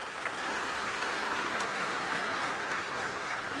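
Applause from a large audience, steady and even, filling a pause in a speech.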